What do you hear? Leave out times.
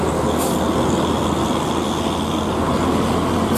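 Heavy diesel trucks running past on a toll road.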